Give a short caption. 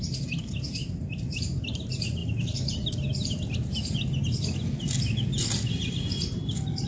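A flock of young domestic chicks peeping continuously: many short, high chirps overlapping in a rapid, unbroken stream.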